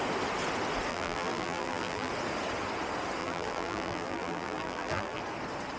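Steady rushing noise of flowing water, fading slightly toward the end.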